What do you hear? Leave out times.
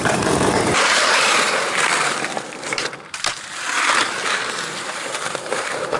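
Skateboard wheels rolling on concrete, with sharp clacks and smacks of the board popping and landing.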